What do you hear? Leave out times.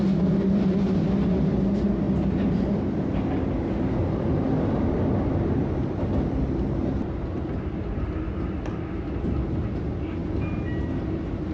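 Electric commuter train running, heard from inside the passenger car.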